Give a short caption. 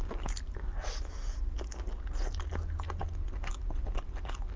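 Close-miked biting and chewing of sticky glutinous rice dumplings with a black sesame filling. The mouth sounds come as many short sharp clicks and smacks, over a steady low hum.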